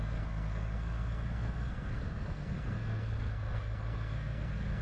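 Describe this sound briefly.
Motorcycle engine running at speed along a winding road.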